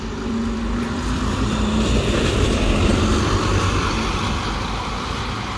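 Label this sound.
bus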